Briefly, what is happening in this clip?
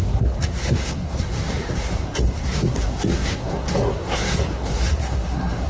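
A rag wiping and rubbing around the plug hole on a Mercedes Sprinter's manual gearbox casing.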